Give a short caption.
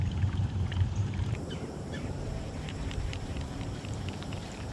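Baitcasting reel being cranked to retrieve a lure, with water trickling and a steady low rumble.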